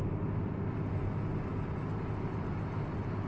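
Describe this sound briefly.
John Deere tractor engine running as it travels, pulling a manure spreader.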